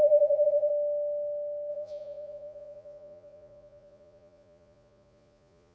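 A single bowed vibraphone note rings on and slowly dies away to nothing over about five seconds. There is one faint tick about one and a half seconds in.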